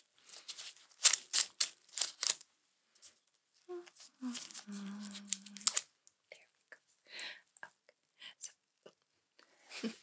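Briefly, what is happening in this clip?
Adhesive bandages being unwrapped by gloved hands: paper wrappers tearing and crinkling and backing strips peeling off, in quick crackly strokes.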